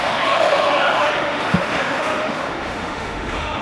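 Murmur of many voices and general noise filling a large sports hall, with one faint knock a little before halfway.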